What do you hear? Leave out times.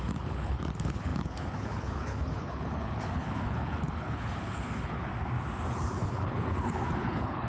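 Street traffic noise heard while cycling along a city road.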